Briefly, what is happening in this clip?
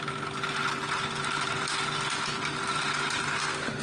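Small electric motor spinning a Lego model plane's propeller, a faint steady hum, with irregular light plastic clicks throughout.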